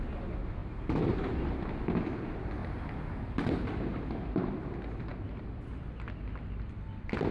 Ligong St., Taipei City - The sound of fireworks
The sound of fireworks
Binaural recordings, Sony PCM D50 + Soundman OKM II